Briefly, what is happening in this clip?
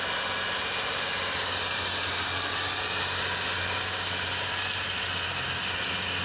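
John Deere 8360RT tracked tractor's 9-litre six-cylinder diesel running steadily under load as it pulls an eight-furrow reversible plough through heavy soil, a constant low drone with a faint high whine over it.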